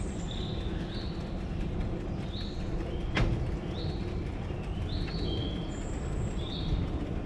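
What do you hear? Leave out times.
Birds chirping in short, repeated high notes over steady low wind and rolling noise from a moving bicycle.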